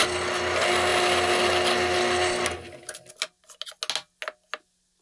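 Benchtop drill press running as a Forstner bit bores into a cedar wheel blank, a steady motor hum with a low pulsing; about three seconds in the motor winds down, followed by a few light clicks.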